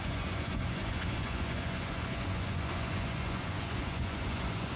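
Fire hose nozzle spraying a steady water stream, a continuous rushing hiss like heavy rain, with a low rumble underneath.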